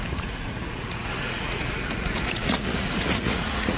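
Steady rumble and road noise of a moving vehicle heard from its passenger seat, with a short run of rattling clicks about two and a half to three and a half seconds in.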